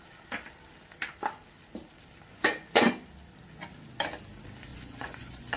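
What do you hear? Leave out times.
Spice masala with chilli powder frying in oil in a pan, a faint steady sizzle.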